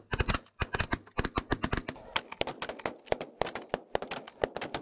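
A rapid barrage of shotgun fire from several hunters' 12-gauge shotguns, sharp shots overlapping several to the second, heaviest in the first two seconds and thinning into quicker, lighter cracks after.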